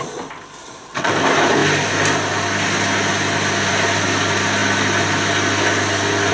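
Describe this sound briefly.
Beko WM5100S front-loading washing machine running, its drum motor giving a steady hum with a whine that wavers up and down in pitch while the laundry tumbles.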